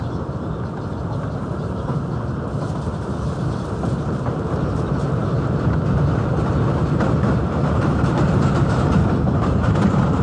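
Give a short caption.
New York City Subway R62A car running on elevated track, heard from inside the car: a steady rumble of wheels on rail with occasional sharp clicks.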